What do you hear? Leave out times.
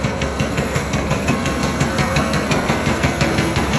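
CAT 395 excavator's diesel engine working under load, a fast even pulse that grows louder as the machine swings.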